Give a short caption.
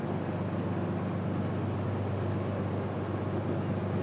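A motor boat's engine running steadily at a constant pitch, under an even rushing noise.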